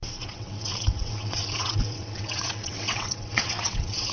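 Chicken pieces being mixed into a yogurt and spice marinade in a bowl: faint, irregular wet squelching with light clicks.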